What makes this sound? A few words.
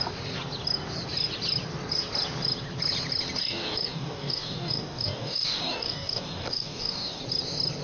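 insect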